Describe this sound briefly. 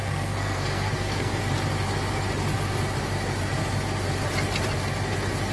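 Mahindra 555 DI Power Plus tractor's diesel engine running steadily under load, driving an 8 ft Sonalika rotavator that churns through dry stubble soil. A few faint ticks come through the mechanical noise.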